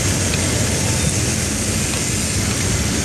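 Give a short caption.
Wind rushing over the microphone of a camera on a moving bicycle, with road noise: a steady rumbling hiss.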